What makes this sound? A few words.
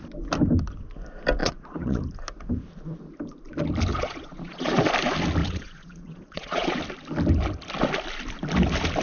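fish splashing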